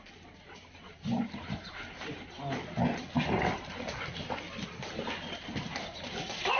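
A pack of dogs playfighting, giving short growls and yelps now and then, with the loudest yelp near the end.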